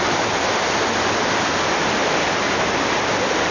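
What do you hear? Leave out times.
Steady rush of a waterfall, an even hiss of falling water with no breaks.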